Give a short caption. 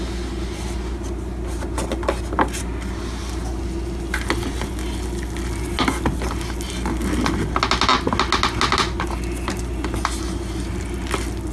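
Plastic sauce sachets from a Buldak Bokkeum-tang cup ramyeon crinkling and tearing as they are handled and opened, in several loud bursts.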